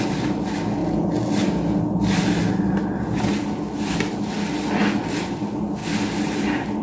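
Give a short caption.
Foam-soaked sponges squeezed and kneaded by hand in a tub of thick soap suds, giving repeated wet squelches in an irregular rhythm.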